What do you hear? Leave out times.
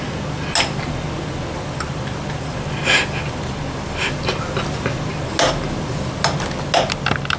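Metal spoon clicking and scraping against a stemmed dessert glass and a china plate as crushed biscuit crumbs are spooned in: a few sharp clicks.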